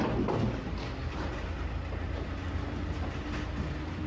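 Limousin calves' hooves knocking and shuffling on the livestock truck's metal deck, a few sharp knocks at the start, over a steady low rumble.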